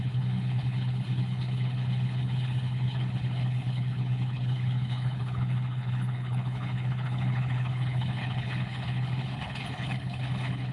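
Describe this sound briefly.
Diesel engine of a 1550 rice combine harvester running steadily as the machine travels, with a deep, even hum.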